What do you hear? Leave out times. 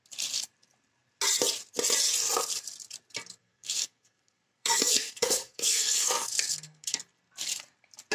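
Pots, dishes and utensils being handled, clinking and scraping in a string of short bursts separated by brief pauses.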